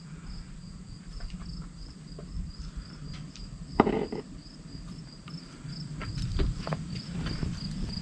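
Insects chirping steadily, a high pulse repeating about three times a second. A few faint clicks and a single knock about halfway through sound over it.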